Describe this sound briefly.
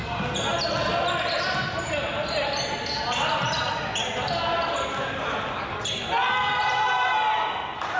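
Basketball game in a gymnasium: players' voices and shouts echo through the hall, with the ball bouncing on the wooden court.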